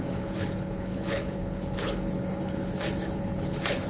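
Kitchen knife chopping fresh fenugreek (methi) leaves on a plastic cutting board: irregular sharp chops about one or two a second, over a steady low hum.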